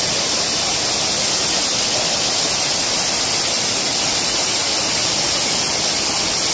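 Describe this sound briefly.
Waterfall in heavy flow.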